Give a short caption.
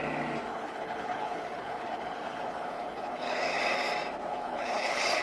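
Parting tool cutting into spinning wood on a lathe: a steady scraping with a whistling tone that slowly falls in pitch.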